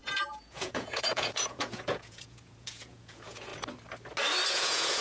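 Metal bar stock clinking and rattling, with a short metallic ring at first, as a rod is pulled out of a pile of steel bars and rebar. About three and a half seconds in, a steady rushing noise starts abruptly.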